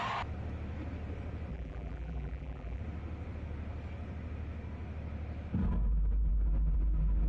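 Steady low rumble of a crowded indoor arena, with a loud low hum that comes in suddenly about six seconds in.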